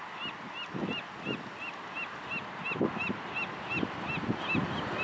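Birds calling over open water: a steady run of short high chirps, about three a second, that stops shortly before the end, with scattered lower calls underneath, the loudest a little over two and a half seconds in.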